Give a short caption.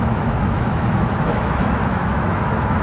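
Light road traffic: a steady wash of passing cars.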